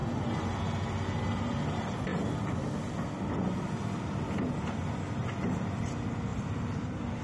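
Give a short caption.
Doosan DH215-9E crawler excavator's diesel engine running steadily while the boom, arm and bucket are worked, with a clunk now and then.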